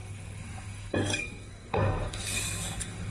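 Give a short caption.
Steel cleaver blade being handled and moved against a wooden work surface: scraping and clinking in two spells, with a few sharp knocks as it is set down.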